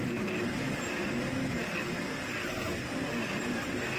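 CoreXY 3D printer's stepper motors whining in short, repeated rising-and-falling arcs of pitch as the print head traces curves, over a steady whirring hiss.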